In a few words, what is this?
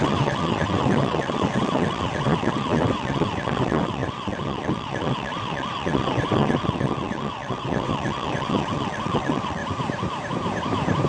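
siren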